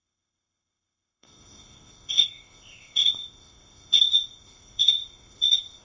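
Adult Carolina wren calling: five short, sharp, high calls about a second apart, the parent coaxing its fledglings out of the nest.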